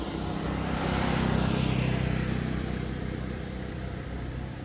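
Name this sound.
vehicle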